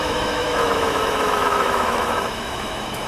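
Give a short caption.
Electric scooter riding, heard from low on the deck: a motor whine that rises and falls slowly with speed over a steady road and tyre noise.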